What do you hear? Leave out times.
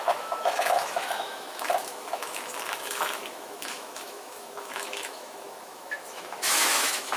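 Water being poured into a potted juniper cutting, faint trickling and dripping with small taps and clinks of the pot.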